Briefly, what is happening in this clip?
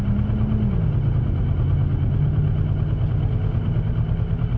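A motor running steadily with a low drone.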